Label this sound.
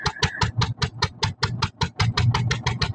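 diesel engine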